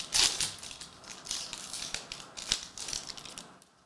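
Foil trading-card pack wrapper crinkling and tearing as it is opened by hand, with cards rubbing against each other; it stops about three and a half seconds in.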